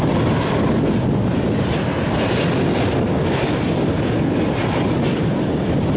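Arriving Airbus A330-200's jet engines, a loud steady rumbling roar as the airliner passes.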